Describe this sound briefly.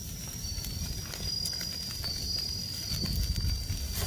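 Kitchen scissors snipping through grilled ribs and metal tongs clicking against a wire grill over a wood fire: a few sharp clicks.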